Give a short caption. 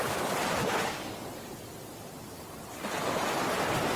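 Sea surf breaking and washing up a sandy beach. The rush swells and eases with each wave.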